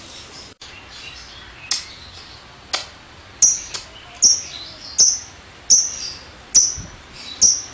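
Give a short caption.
Fischer's lovebird giving a long, unbroken 'ngekek'.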